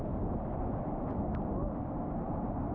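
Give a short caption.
Steady loud rush and rumble of water under an inflatable raft riding a ProSlide water coaster, with wind on the microphone, and scattered small knocks and splashes.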